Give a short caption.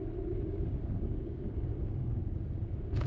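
Bicycle riding along: steady wind and tyre rumble on the bike-mounted camera, with frequent small rattles and knocks from bumps in the road and paving.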